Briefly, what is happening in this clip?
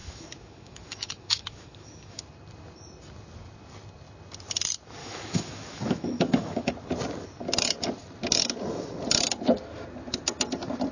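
Hand work on a lawn mower's cutting deck: a new steel blade fitted onto the spindle and its bolt tightened, with a wooden block wedged against the blade.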